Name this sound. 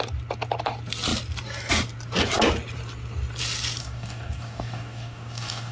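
handling noise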